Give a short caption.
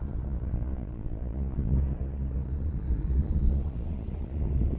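Heavy construction machinery running, a steady low rumble.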